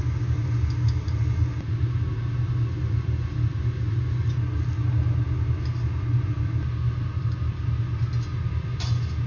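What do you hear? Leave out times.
Vegetables frying on a hot teppanyaki iron griddle over a steady low rumble.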